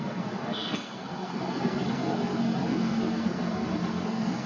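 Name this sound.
background noise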